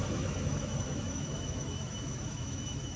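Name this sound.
traffic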